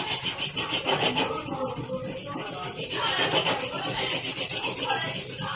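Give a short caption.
Felt-tip marker scribbling back and forth on paper.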